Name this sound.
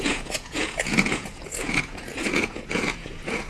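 chewing chips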